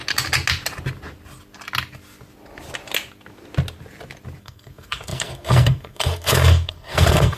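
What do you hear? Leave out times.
Metal parts of an angle grinder's gear head being handled and fitted by hand: scattered clicks, clinks and knocks.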